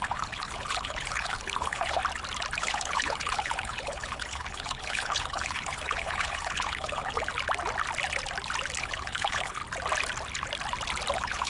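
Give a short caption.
Steady trickling, splashing run of water with a fine crackle of bubbles and drips, typical of an aquarium's circulating water.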